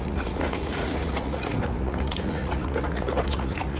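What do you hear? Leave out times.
Two people eating fried chicken legs and rice with their hands close to the microphone: biting, chewing and lip-smacking with scattered small clicks, over a steady low hum.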